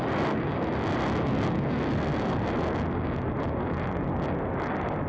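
Lockheed Martin F-35A's single Pratt & Whitney F135 turbofan at high power as the jet pulls hard through a turn. The jet noise is loud and steady, with a rapid crackle that thins out near the end.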